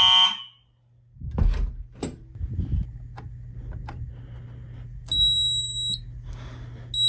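Fire alarm horns sounding together, cutting off abruptly a little under half a second in as the Fire-Lite fire alarm control panel is reset. Then a few clicks over a low steady hum, and two short high-pitched beeps from the panel's buzzer as its buttons are pressed.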